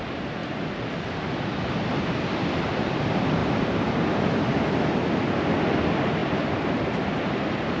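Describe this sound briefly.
Steady rush of sea surf on the shore.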